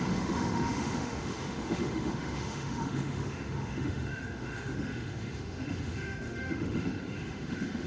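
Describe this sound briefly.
Union Pacific diesel locomotive's multi-note air horn blowing long, short, long for the grade crossing, the last blast the loudest, over the ringing of the crossing bells.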